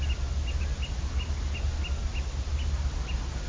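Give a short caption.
A flock of distant birds calling from the mudflats.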